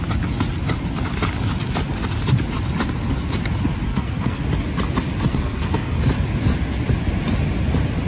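Hoofbeats of a Drum horse moving around a dirt arena under a rider: a continuous run of soft thuds and sharp clicks, several a second.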